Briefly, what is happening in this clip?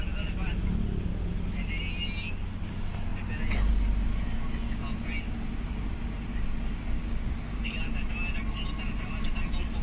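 Engine and road noise from a moving car, heard from inside the cabin as a steady low rumble, with indistinct voices over it.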